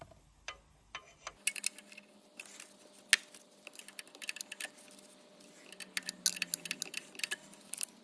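A spanner working loose the 14 mm union nut on a diesel injector's high-pressure fuel pipe: irregular metallic clicks and ticks of tool on nut and pipe, with one sharp knock about three seconds in.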